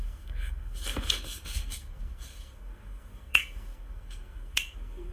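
Several sharp snapping clicks: one at the start, a few fainter ones over the next second or so, then two louder single snaps about a second apart in the second half, over a low steady hum.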